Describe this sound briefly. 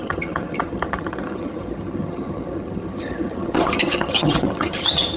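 Table tennis ball striking bats and table.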